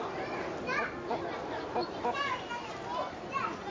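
Several children talking and calling out at once, overlapping high-pitched voices.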